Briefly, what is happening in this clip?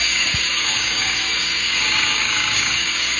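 DeWalt cordless drill running steadily, spinning a wooden spoon that whips egg whites in a glass bowl.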